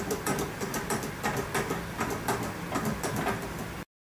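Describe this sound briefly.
LEGO Technic plastic gears rolling along toothed gear racks: a rapid, irregular plastic clicking and ticking as the teeth mesh and the rolling mechanism tumbles along the track.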